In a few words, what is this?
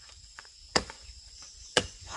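chopping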